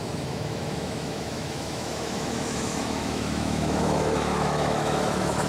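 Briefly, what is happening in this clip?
Background road traffic.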